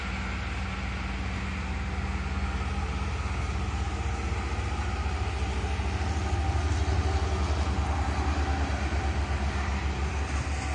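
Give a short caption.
Highway traffic noise from trucks and cars passing on a toll road: a steady low rumble of engines and tyres.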